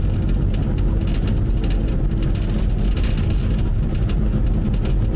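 Loud, steady low rumble of engine and road noise inside a moving car's cabin, with scattered small knocks and rattles.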